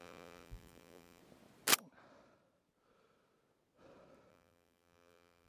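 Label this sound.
footsteps in snow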